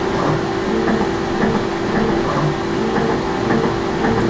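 A steady machine hum holding a few tones that shift in pitch now and then, with faint computer-mouse clicks scattered through it.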